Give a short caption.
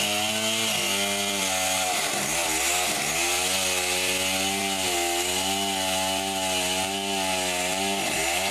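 Chainsaw cutting through a log without a break, its engine note rising and falling as the chain bites into the wood and eases off.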